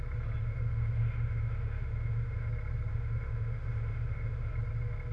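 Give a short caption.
Rally car's engine idling steadily, heard from inside the cabin, with an even low hum.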